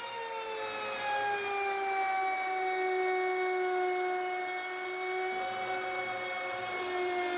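Wood router mounted on a CNC machine, running and routing a groove into a wooden board: a steady high whine that slowly drops in pitch.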